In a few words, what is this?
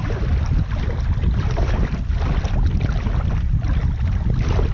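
wind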